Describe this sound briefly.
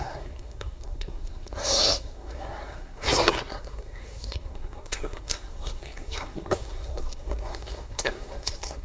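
Close-miked chewing and mouth sounds of someone eating boiled pork hock and rice with her fingers.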